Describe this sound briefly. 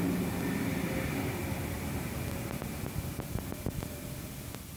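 Sydney Trains S set double-deck electric train pulling out past the platform, a steady rumble of wheels and motors that fades as the rear car draws away.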